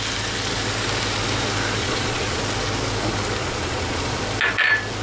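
Steady sizzling hiss from a pan of egg-potato masala just after a quarter cup of water has been poured in, the water bubbling against the hot pan. A single sharp clink of a utensil or dish comes near the end.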